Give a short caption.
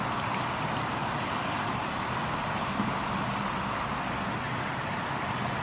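Traxxas TRX-4 Sport RC rock crawler's electric motor and geared drivetrain running steadily under load as it crawls up a boulder through shallow water, with a low steady hum.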